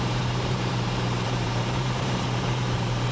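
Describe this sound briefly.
Piper PA-32 Cherokee Six's six-cylinder piston engine and propeller, a steady low drone heard inside the cabin in flight.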